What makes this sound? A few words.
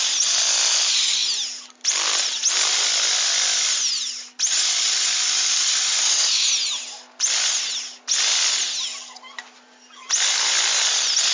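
electric drill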